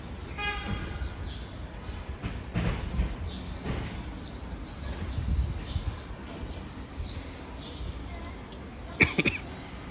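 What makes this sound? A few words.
birds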